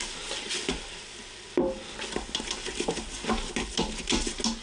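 Plastic-coated whisk stirring a roux in a multi-cooker's cooking pot, scraping and clicking against the pot with a light sizzle from the roux. A sharper knock comes a little under two seconds in, then quick, closely spaced whisk strokes.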